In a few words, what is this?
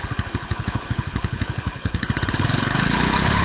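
motorcycle engine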